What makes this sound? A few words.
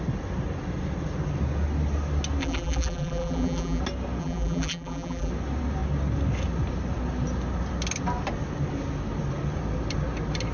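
engine and tools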